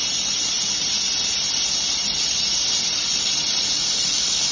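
1.5 kW handheld fiber laser welder with automatic wire feed, butt-welding 3 mm aluminium plate: a steady high-pitched hiss.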